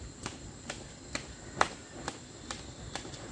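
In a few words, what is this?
taps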